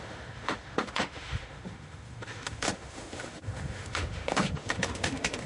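Skateboard wheels rolling on concrete, broken by a run of sharp clacks of the board hitting the ground. The clacks come fastest and loudest from about four seconds in, as a trick attempt ends in a fall and the board shoots away.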